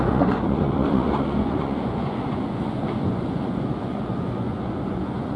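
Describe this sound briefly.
Rough sea surf breaking, with strong wind buffeting the microphone: a steady rushing noise throughout.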